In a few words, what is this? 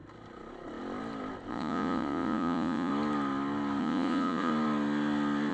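motorcycle engine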